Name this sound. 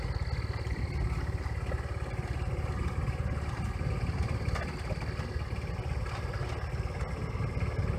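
vehicle engine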